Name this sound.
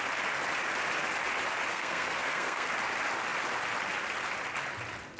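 audience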